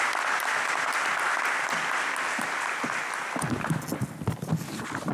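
Audience applauding, thinning out and dying away about three and a half seconds in. Then a few soft knocks and rustles of papers handled at the podium microphone.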